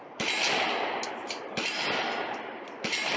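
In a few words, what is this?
gunshot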